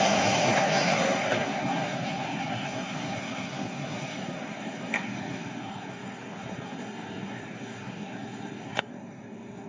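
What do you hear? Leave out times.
Tesmec 1075BW trencher working: a loud, dense mechanical noise laced with high metallic squeals.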